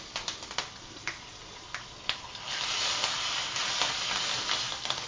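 Tempering spices, vadagam and freshly added curry leaves frying in hot oil in a small steel kadai, stirred with a ladle. Scattered sharp crackles give way to a louder, steady sizzle about two and a half seconds in.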